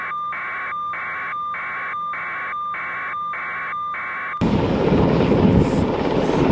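Helicopter cabin noise carried over a narrow, radio-like aerial audio feed, with a steady whistling tone, chopped into pulses a little under twice a second. About four and a half seconds in it cuts to louder, fuller noise of wind and breaking surf.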